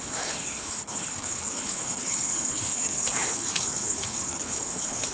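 A steady, high-pitched drone of insects, with a few faint clicks.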